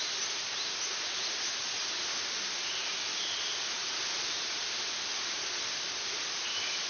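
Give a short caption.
Waterfall's steady rush of falling water, an even hiss. A few faint high chirps come and go over it.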